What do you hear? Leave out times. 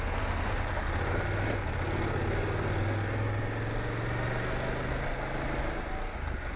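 BMW F850GS parallel-twin engine pulling at low road speed.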